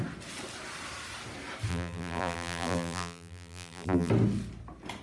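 Cardboard packing being handled and pulled open: rustling and scraping, with a few light knocks and a louder thump about four seconds in.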